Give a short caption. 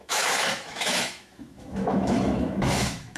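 Kitchen items being handled: a run of about six short rattling, rustling noises from utensils and containers being moved about.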